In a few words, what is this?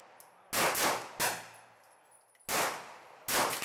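pistol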